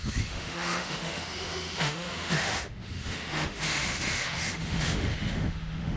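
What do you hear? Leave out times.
Cordless Makita string trimmer running with a steady electric whine and the hiss of the line cutting grass.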